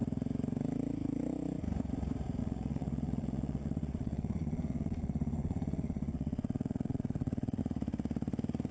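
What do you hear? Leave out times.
Enduro dirt bike engine under way on a trail.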